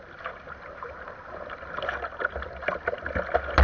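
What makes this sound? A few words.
kayak capsizing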